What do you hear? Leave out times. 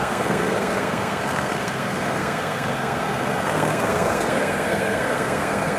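John Deere 2038R compact tractor's diesel engine running steadily under PTO load, driving a Baumalight 1P24 stump grinder whose cutter wheel is grinding through dirt and leftover ash-stump roots.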